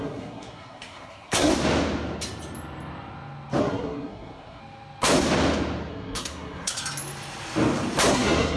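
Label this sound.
rifle gunshot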